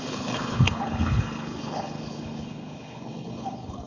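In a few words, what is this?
ambient noise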